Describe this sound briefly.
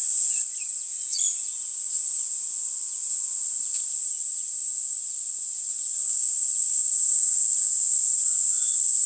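Steady, high-pitched insect buzzing recorded among weeds and grass.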